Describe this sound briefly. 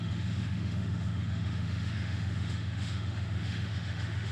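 Two KiwiRail diesel-electric locomotives hauling a coal train past, their engines running with a steady low drone over the noise of wagon wheels on the rails.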